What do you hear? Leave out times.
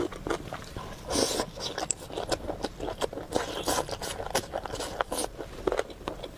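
Close-miked eating sounds: chewing and crunching of food.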